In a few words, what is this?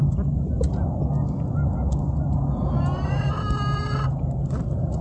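rooster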